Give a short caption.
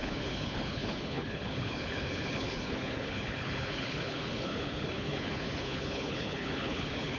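Covered hopper cars of a freight train rolling past: a steady rumble of steel wheels on rail with clacking over the rail joints and a faint high wheel squeal.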